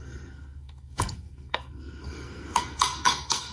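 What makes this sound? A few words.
carbine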